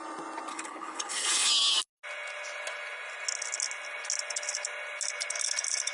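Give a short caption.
Plumbing work on copper pipe.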